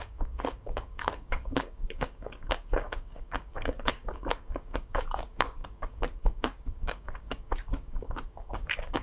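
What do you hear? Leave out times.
Close-miked biting and crunching into a frozen ice pop, with chewing of the icy pieces.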